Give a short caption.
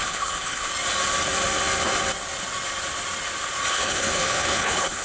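Band sawmill running while its blade cuts lengthwise through a rubberwood log.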